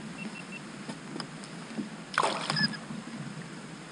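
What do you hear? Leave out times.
Hooked northern pike thrashing and splashing at the water's surface beside a kayak while being played on the line.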